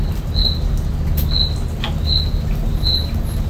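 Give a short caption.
A night creature chirping.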